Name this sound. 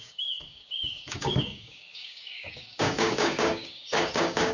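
birds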